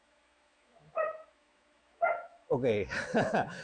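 A man laughing heartily, with a quick "ok", which is the loudest sound. Before it come two short yelp-like sounds about a second apart.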